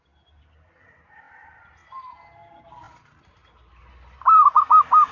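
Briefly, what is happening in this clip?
Zebra dove (local perkutut) cooing.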